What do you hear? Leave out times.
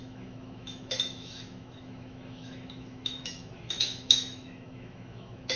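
Metal spoon scraping and clinking against the inside of a glass jar, digging out the last of a thick jerk seasoning paste.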